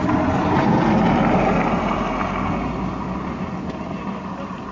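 A car driving past, the tyre and engine noise swelling to a peak about one and a half seconds in and then slowly fading, heard from inside another car.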